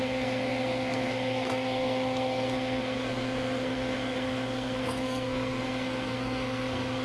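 Steady low electrical hum over a faint hiss, with one faint click about one and a half seconds in.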